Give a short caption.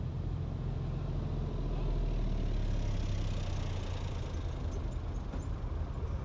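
Vintage tractor engine driving past close by.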